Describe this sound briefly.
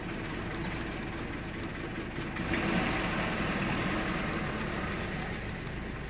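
2013 Ford Fiesta's engine idling steadily, heard from inside the cabin.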